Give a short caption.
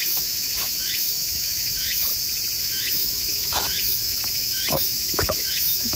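Steady high-pitched drone of insects, with a few faint clicks and taps.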